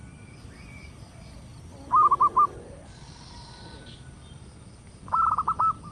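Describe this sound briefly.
Zebra dove (perkutut) cooing.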